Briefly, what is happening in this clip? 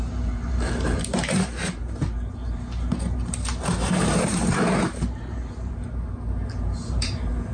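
Folding knife blade slitting the packing tape along a corrugated cardboard shipping box.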